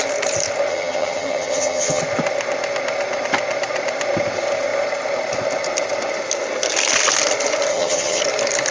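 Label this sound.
wood splitter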